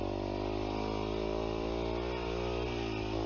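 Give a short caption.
Dirt bike engine running under load on a steep, rough trail climb, its pitch rising and falling with the throttle.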